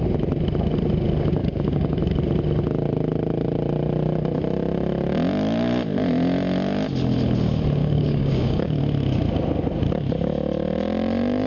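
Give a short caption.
Honda CR500 two-stroke motocross engine running loud, revving up and down the whole time.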